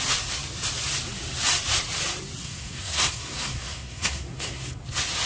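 Harvested rice stalks rustling as they are handled, in a string of irregular dry swishes, the loudest about one and a half seconds in.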